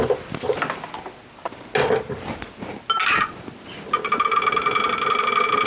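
A few light knocks and clicks of glassware and equipment being handled, then, about four seconds in, a magnetic stirrer's motor starting up with a steady whine of several tones.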